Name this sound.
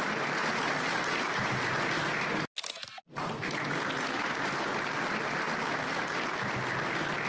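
applause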